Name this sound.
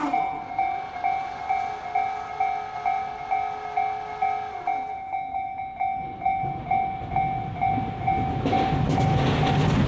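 railway crossing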